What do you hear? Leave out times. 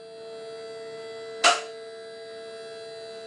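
Two-post car lift raising a car.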